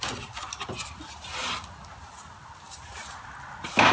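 Wooden boards being slid and shifted on a lumber rack, rubbing and clicking against each other, with two loud wooden knocks in quick succession near the end as boards are set down.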